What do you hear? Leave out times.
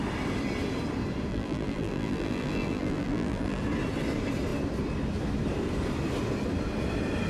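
Double-stack intermodal freight train's loaded well cars rolling past close by: a steady rumble of steel wheels on rail, with faint high wheel squeal over it.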